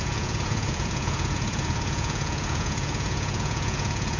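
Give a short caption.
A diesel engine on farm machinery idling steadily, an even drone with a faint steady whine above it.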